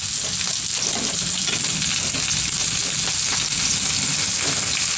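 Blue swimming crab pieces frying in hot oil in a pan: a steady sizzle with many fine crackles.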